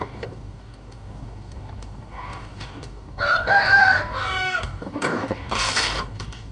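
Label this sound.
chicken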